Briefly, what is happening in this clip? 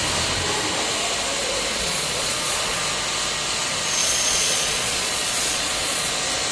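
Pneumatic clamps and cylinders of a two-head uPVC window welding machine actuating.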